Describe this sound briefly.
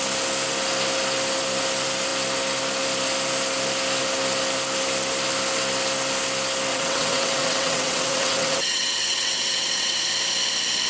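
Bark mulch blower running, a steady whine over a loud rushing noise.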